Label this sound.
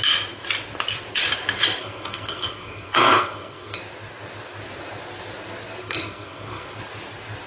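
glass bowl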